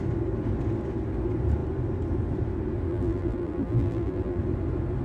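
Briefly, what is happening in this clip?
A double-decker bus driving along, heard from inside on the upper deck: a steady engine drone with a low rumble that swells and eases.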